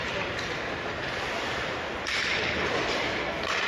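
Two sharp cracks of hockey shots, stick striking the puck, each ringing on briefly in the rink's echo: one about two seconds in and another near the end.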